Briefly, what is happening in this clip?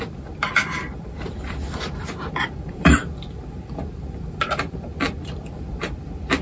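Eating at a table: chopsticks clicking and scraping against ceramic dishes, with chewing.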